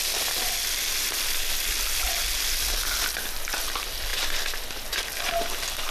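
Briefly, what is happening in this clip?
Garden hose spraying water onto gravel and a foal's legs, a steady hiss, with a few short crunches scattered through it.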